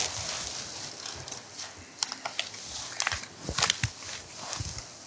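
A pencil drawing on paper on a clipboard: faint, irregular scratching strokes with a few light taps.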